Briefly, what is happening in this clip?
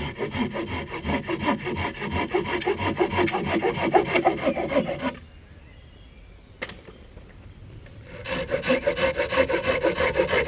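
Hand saw cutting off the ends of wooden poles in quick, even back-and-forth strokes.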